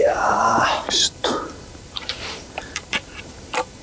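A man's drawn-out, breathy groan of disappointment after a badly struck golf shot. It is followed by several short, sharp clicks, the loudest near the end, as golf clubs knock together while he handles them.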